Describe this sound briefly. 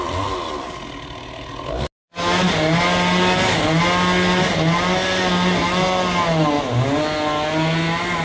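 Sawmill saw cutting through a trembesi (rain tree) log, the machine's pitch rising and falling as the load on the cut changes.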